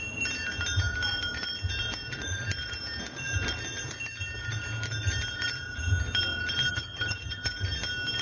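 String of small brass bells, graduated in size on a braided cord, swinging and ringing continuously with many overlapping high tones and frequent little strikes, like a wind chime.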